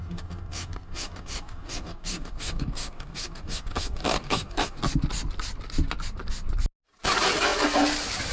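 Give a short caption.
Water spraying hard from a garden hose nozzle onto a car's engine bay: a loud, steady hiss.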